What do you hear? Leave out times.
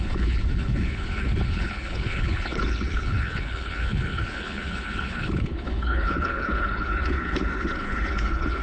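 Mountain bike rolling over a leaf-strewn dirt trail: a steady rumble of tyres on the ground.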